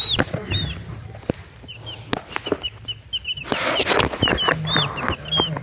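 Drowsy baby chicks peeping softly, many short rising-and-falling chirps from several birds, with a few sharp clicks among them.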